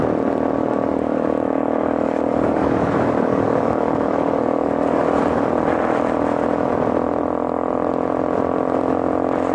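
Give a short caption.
Engine of a handlebar-steered off-road machine running at a steady cruising speed on the highway, with wind and road noise over it. The engine note holds even.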